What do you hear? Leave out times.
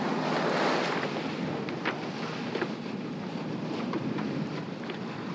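Wind and waves washing past a sailboat motoring into a headwind, with wind buffeting the microphone and a faint steady engine hum underneath.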